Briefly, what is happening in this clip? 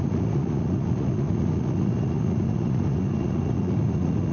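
Steady cabin drone of an ATR 42-600 turboprop in flight, heard from inside the cabin beside the propeller: its Pratt & Whitney PW127 engines and propellers give a loud, even low hum with a faint high whine above it.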